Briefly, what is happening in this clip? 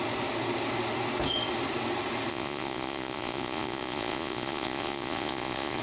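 Steady hum and hiss in the kitchen while the stuffed eggplant curry cooks in the pan on the stove.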